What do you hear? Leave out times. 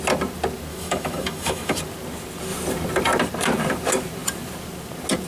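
Scattered small plastic clicks and taps as ink cartridges are handled and pushed into an HP inkjet printer's cartridge carriage.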